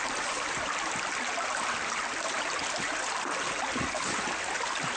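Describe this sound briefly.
Shallow stream running over stones with a steady babble. A few soft knocks sound over it.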